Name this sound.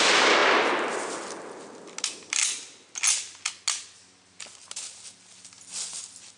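rifle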